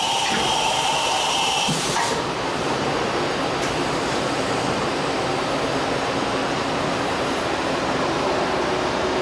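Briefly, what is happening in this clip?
Steady machinery noise.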